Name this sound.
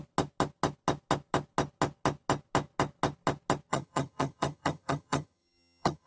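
hammer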